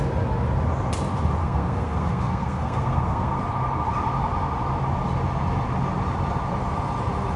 Gdyńskich Kosynierów, Danzig, Polen - Ulica Gdyńskich Kosynierów, Gdańsk - different sirens
Ulica Gdyńskich Kosynierów, Gdańsk - different sirens. [I used Olympus LS-11 for recording]